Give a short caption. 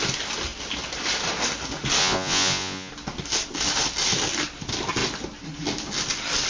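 Wrapping paper being torn and crumpled as a gift box is unwrapped, a continuous run of rips and crinkles.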